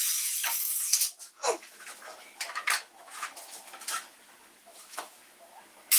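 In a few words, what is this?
angle grinder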